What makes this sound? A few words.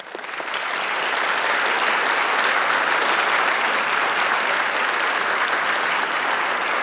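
audience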